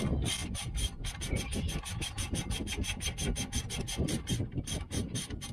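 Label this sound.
ratchet wrench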